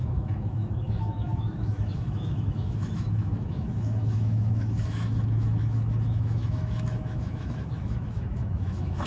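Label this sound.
vehicle engine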